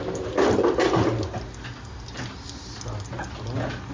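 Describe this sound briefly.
Samosas sizzling as they deep-fry in a wok of hot oil.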